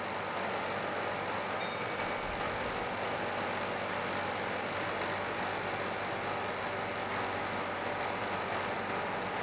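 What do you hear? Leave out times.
Steady background noise of a large hall: an even hiss with a low hum running underneath, and no distinct events.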